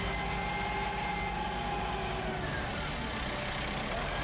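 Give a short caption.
Heavy vehicle engine running steadily.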